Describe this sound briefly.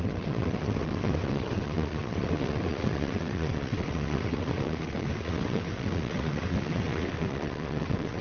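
BMW R1200GS motorcycle riding at road speed: a steady wind rush over the microphone on top of its flat-twin engine running.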